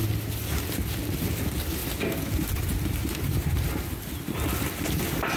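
Flock of Australian White x Dorper ewe lambs shuffling and milling in a yard, their hooves trampling on grass and dirt, with one short, loud sound near the end.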